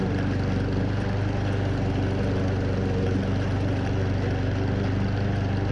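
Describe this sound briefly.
Toro Super Recycler walk-behind lawn mower's Honda single-cylinder four-stroke engine running steadily at cutting speed, with the blade mowing moderately wet, tall grass.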